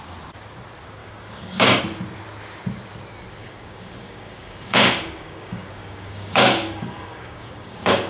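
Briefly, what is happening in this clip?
Sharp knocks and clatters of kitchen work with pots, lids and knives, coming singly or in quick twos and threes at irregular intervals.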